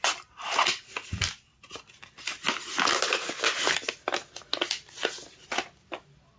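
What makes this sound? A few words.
paper envelope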